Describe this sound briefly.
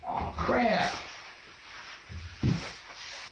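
A pool cue clicks against the white ball and the ball knocks a few times off the table's cushions, with golf balls standing in for pool balls.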